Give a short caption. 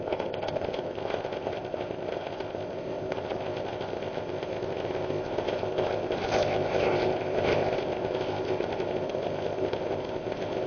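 Mountain bike being ridden: a steady mechanical buzz from the rolling bike.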